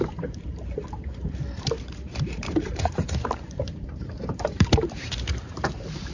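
Small fish being cut into bait pieces against a boti, a curved fish-cutting blade, and handled by wet hands: a run of irregular small clicks.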